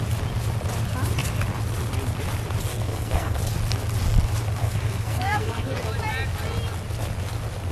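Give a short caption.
Horses walking in single file, their hooves clopping on a grass and dirt track, under a steady low rumble.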